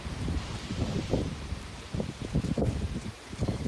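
Wind gusting on the microphone: an uneven low rumble with short low thumps.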